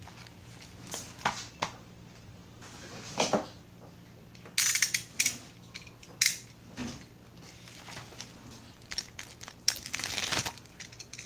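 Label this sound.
plastic packaging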